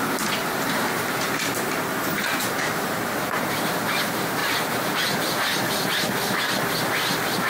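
An Ocicat's claws scratching and scuffing at a cotton bed sheet as it digs: faint, short scrapes and clicks in an irregular series, coming faster in the second half.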